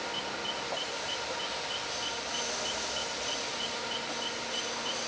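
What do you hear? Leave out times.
Tracked firefighting robot driving, its drive giving a steady whine under a mechanical hum.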